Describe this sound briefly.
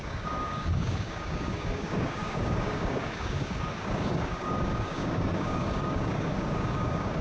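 Volvo FMX tipper truck's reversing alarm beeping again and again at one pitch as it backs up, over the diesel engines of the truck and a Volvo crawler excavator working in broken rock.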